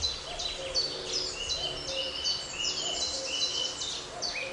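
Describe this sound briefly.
Several songbirds singing over each other.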